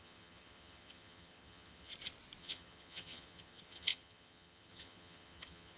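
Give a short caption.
Eurasian red squirrel cracking and gnawing seeds or nuts at a bird feeder: irregular sharp crunching clicks, sometimes several in quick succession.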